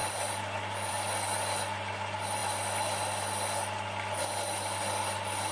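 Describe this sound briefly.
Small bench metal lathe running with a steady motor hum and whine while a 4.3 mm twist drill in the tailstock bores into a workpiece held in an ER collet chuck.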